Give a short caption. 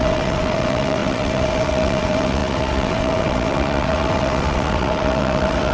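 Distant jet engines running steadily across the airfield: a constant high whine over an even rumbling hiss, without the rise of a takeoff run.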